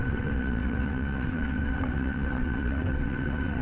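Steady cabin noise inside a Boeing 737-800 on the ground: a dense low rumble with a steady low hum and a thin, higher steady tone. The rough low end comes from a faulty suction-cup camera mount on the window.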